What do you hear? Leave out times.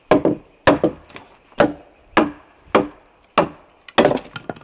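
Hand tools working green timber: first a series of separate scraping strokes on the wood.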